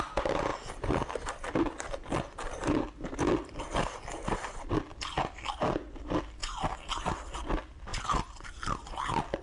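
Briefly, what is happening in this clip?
Freezer frost flakes being bitten and chewed close to a clip-on microphone: a dense run of crisp crunches with no pause.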